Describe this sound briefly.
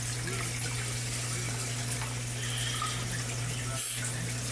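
Water trickling and dripping over a steady low hum, with small splashes and clicks as coral frags are handled in a container of aquarium water.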